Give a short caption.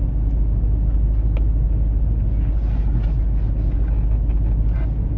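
Steady low rumble of a car's idling engine heard inside the cabin, with faint chewing sounds over it.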